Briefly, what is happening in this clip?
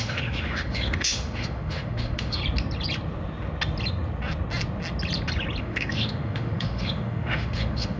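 Pet budgerigars chattering.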